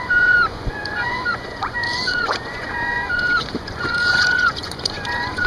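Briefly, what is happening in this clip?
A flock of geese honking.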